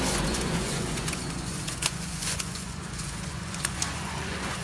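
Thin plastic bag crinkling and crackling as it is packed with crisp pancakes and twisted shut, with scattered sharp crackles. A steady low engine hum runs underneath.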